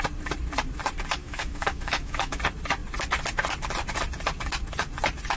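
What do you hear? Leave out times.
Tarot deck being shuffled by hand.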